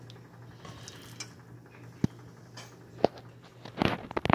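Light handling knocks and clicks: two single sharp clicks, then a quick cluster of louder knocks and taps near the end, over a faint steady hum.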